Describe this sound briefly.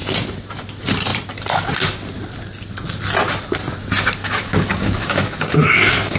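Aluminium foil HVAC tape crinkling and scraping as a hand presses and smooths it into place.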